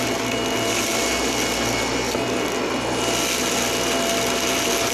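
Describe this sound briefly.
Shark upright vacuum cleaner running steadily over a rug, a constant motor hum with a high whine.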